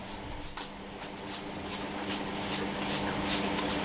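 Metal tongs clicking against wire deep-fryer baskets: a run of sharp, evenly spaced clicks, about two to three a second, through the second half, over a steady low kitchen hum.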